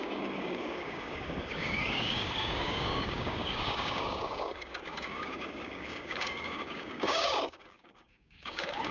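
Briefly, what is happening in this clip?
Traxxas RC truck driving fast, its motor and drivetrain whining up and down in pitch as it speeds up and slows, under steady wind and tyre noise on the onboard mic.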